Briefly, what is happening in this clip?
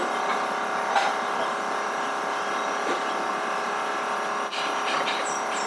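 A steady machine drone made of several held tones, with a few sharp knocks on metal over it.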